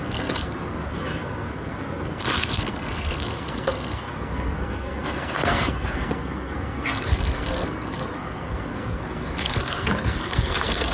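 Paper shopping bag and crinkled kraft wrapping paper rustling and crackling in irregular spells as a hand rummages through them, sharpest about five and a half seconds in.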